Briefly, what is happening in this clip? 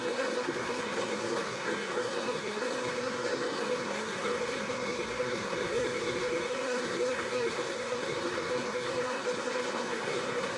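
Electric hot-air popcorn popper running.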